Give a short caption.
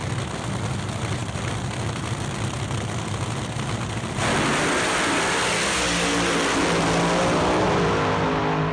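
Vintage dragster's engine running loudly and steadily at the starting line.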